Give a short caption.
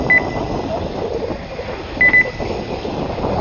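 RC race lap-timing system beeping: about nine short, identical high beeps at irregular intervals, each one a buggy crossing the timing loop. Underneath is a steady noisy background.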